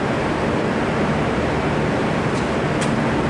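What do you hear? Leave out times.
Window air conditioner running.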